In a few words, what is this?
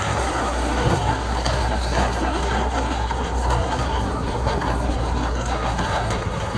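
bulldozer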